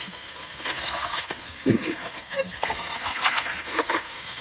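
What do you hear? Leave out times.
Water jet from a garden hose spray nozzle hissing steadily, with scattered short splashes and clicks as the spray hits a dog and the paving.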